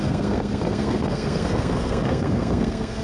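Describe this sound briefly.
Honda CBR600 F2's inline-four engine running under way, heard from the rider's seat.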